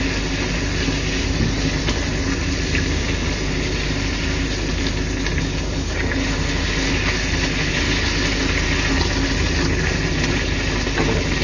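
Hot oil sizzling and bubbling steadily as a chana dal puri deep-fries and puffs up in a kadhai.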